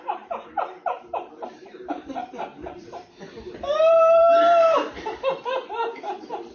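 People laughing hard in rhythmic bursts. About four seconds in comes a loud, high, held squeal lasting about a second.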